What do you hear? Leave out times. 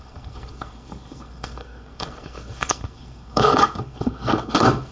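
Trading cards and plastic card holders being handled.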